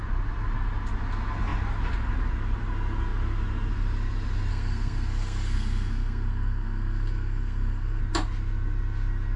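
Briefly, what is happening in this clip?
Škoda 39T low-floor tram heard from its cab: a steady low electrical hum with running noise, broken by several sharp clicks and knocks.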